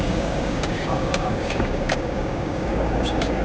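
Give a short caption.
A vehicle driving, with a steady engine and road rumble and scattered light clicks and rattles throughout.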